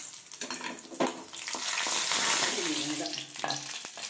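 Cashews and raisins sizzling in hot ghee in an aluminium kadai, with a few spoon clicks against the pan. The hiss swells about halfway through as the hot ghee and nuts are tipped into the pot of rice payasam.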